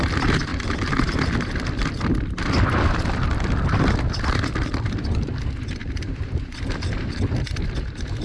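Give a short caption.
Mountain bike riding fast down a dirt singletrack: knobby tyres rolling over packed dirt and stones, with the bike rattling and knocking over the bumps. A steady low rush of wind on the microphone runs under it.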